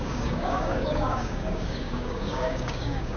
Soundscapes in the pandemic: Maybachufer market, entrance area
(Sony PCM D50, Primo EM172)